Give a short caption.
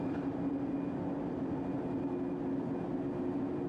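JR 115 series electric train standing at the platform, its underfloor equipment giving a steady, even hum with several fixed tones.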